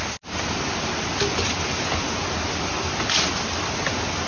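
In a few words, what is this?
twig snaps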